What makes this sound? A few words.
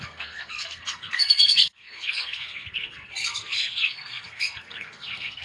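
birds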